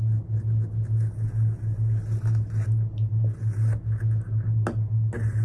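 A metal spoon scraping and digging through a bowl of crumbly cookies-and-cream dessert, with two sharp clinks against the bowl near the end, over a steady low hum.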